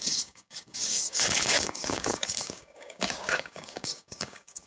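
Rustling and rubbing noise of a phone being handled, its microphone brushing against fabric, followed by a few short sharp clicks and taps.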